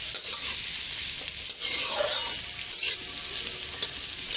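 Sliced onions and green chilli sizzling in hot ghee in a kadai, stirred with a flat steel spatula that scrapes against the pan several times. The onions are being fried only lightly to take off their rawness without browning.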